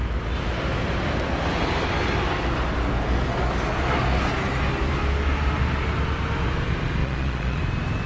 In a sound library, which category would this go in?
Soundscapes > Urban